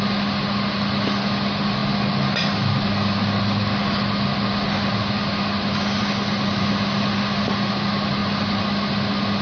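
Steady low mechanical hum with one constant tone under a soft hiss, with a single sharp click about two and a half seconds in.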